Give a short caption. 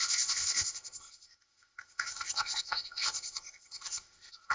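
Toothbrush bristles scrubbing a printed circuit board to clean it for soldering.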